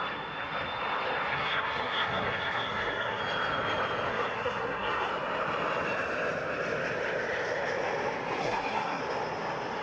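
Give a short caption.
Jet airliner engines passing low on landing approach.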